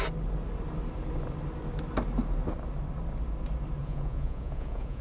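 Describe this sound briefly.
Car interior noise while driving: a steady low engine and road rumble heard from inside the cabin.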